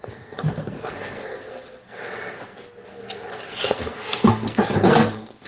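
A dog snuffling and breathing as it moves around close by, with a few short knocks near the end as the toy mailbox's door is pulled open.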